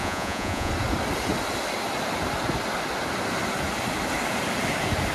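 Small waves breaking and washing up a sandy beach in a steady surf wash, with wind rumbling on the microphone.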